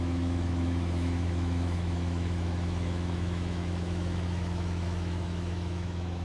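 Steady low drone of a light aircraft's engine heard from inside the cabin, beginning to fade near the end.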